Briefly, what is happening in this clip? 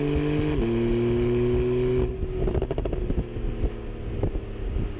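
Porsche 991.2 Carrera 4S's 3.0-litre twin-turbo flat-six, heard at the exhaust while driving. The revs wander at part throttle.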